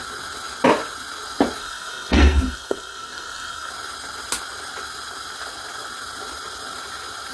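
A few short knocks and clicks as sprigs of rosemary are laid over duck pieces in a frying pan, the loudest knock about two and a half seconds in and a last faint click about four and a half seconds in.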